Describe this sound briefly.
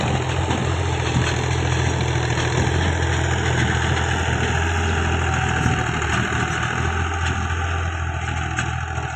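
Fiat Al-Ghazi tractor's diesel engine running steadily as it pulls a chisel plough through the soil, growing louder as it draws nearer.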